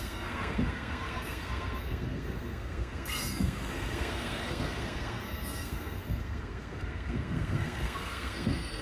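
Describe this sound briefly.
Amtrak Coast Starlight Superliner passenger cars rolling past as the train departs: a steady rumble of wheels on the rails, with frequent low knocks and several brief metallic wheel squeals.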